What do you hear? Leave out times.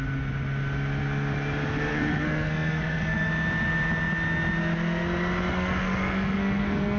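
Maserati Birdcage race car engine at high revs, heard from the cockpit.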